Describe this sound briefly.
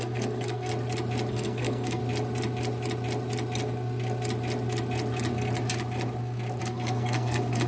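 Automatic rhinestone-setting machine running: the vibratory bowl feeder hums steadily while the pick-and-place head clatters in rapid, even clicks. The machine is dropping the stones and throwing them back toward its rear instead of setting them.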